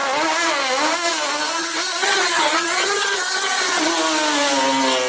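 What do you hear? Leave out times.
Small hatchback slalom race car's engine revving hard.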